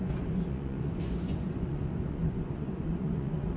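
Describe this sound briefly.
Trolleybus heard from inside the cabin: a steady electrical hum with running noise as it moves slowly in traffic.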